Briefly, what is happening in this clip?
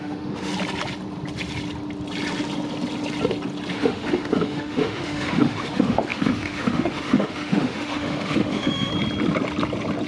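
Gray water pouring out of a 21-gallon Camco Rhino portable tote tank's drain spout and splashing into a dump station's sewer inlet, a steady rush of water with gurgles throughout.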